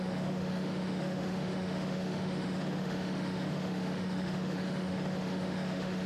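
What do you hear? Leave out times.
de Havilland Canada DHC-2 Beaver seaplane's engine and propeller droning steadily in cruising flight, heard from inside the cabin, with a strong low hum over a wash of airflow noise.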